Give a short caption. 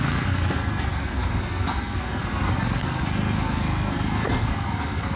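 Motor vehicle engine running with a steady low rumble.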